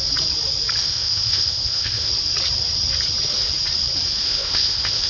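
A steady high-pitched insect drone, most likely cicadas or crickets, holds one pitch throughout over a low rumble, with scattered faint ticks.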